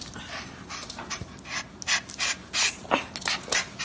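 A dog panting quickly during play, about three short breaths a second.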